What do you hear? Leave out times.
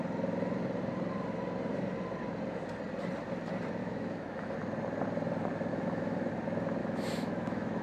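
2020 Honda Africa Twin's parallel-twin engine running steadily at low trail speed, blended with steady wind and riding noise.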